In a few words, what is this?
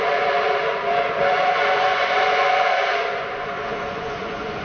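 train whistle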